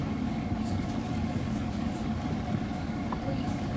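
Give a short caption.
Steady low kitchen rumble and hum around a pot of thick sauce being stirred with a wooden spoon.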